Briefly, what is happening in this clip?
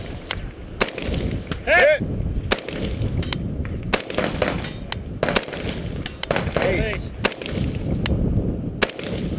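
Rifle gunfire.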